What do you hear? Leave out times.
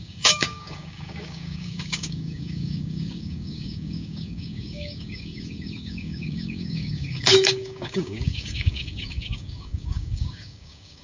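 Two rifle shots, most likely from an air rifle, each a single sharp crack.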